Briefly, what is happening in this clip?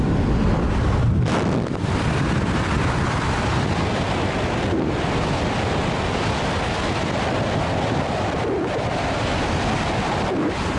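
Road noise heard inside a moving car: a steady low rumble of engine and tyres on asphalt.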